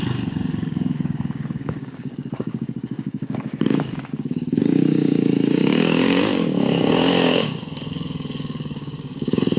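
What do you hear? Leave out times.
Dirt bike engine revving in repeated surges, the throttle opening and closing as it is ridden over dirt hills.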